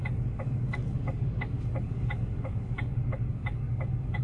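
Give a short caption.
A steady low rumble of vehicles.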